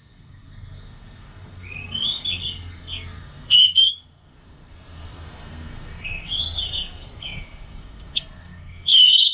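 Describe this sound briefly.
Orange-headed thrush singing.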